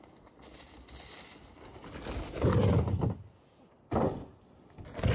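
Mountain bike riding a dirt jump off a wooden ramp: tyres rushing over dirt and boards, with landing thuds. Three loud noisy swells come about two and a half, four and five seconds in.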